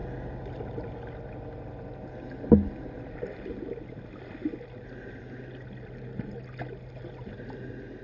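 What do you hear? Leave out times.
Muffled underwater noise picked up by a submerged camera.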